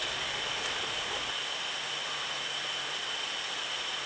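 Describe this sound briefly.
Steady background hiss with a faint constant high-pitched whine; no distinct sound events.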